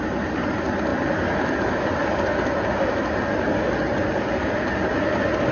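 Model freight train cars rolling past close by: a steady rumble and whir of many small metal wheels on the rails.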